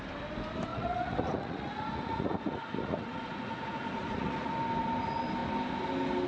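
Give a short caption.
Berlin S-Bahn electric multiple unit pulling away from the platform: its traction motors whine, rising in pitch as it accelerates, over the running noise of wheels on rails.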